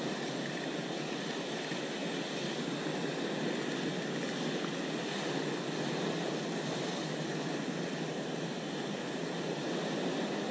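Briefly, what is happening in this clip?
Sea surf breaking and washing over the rocks below: a steady noisy rush that grows gradually louder.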